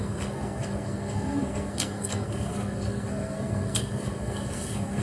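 Steady low background rumble with a constant hum, and a few faint clicks about one and a half and three and a half seconds in.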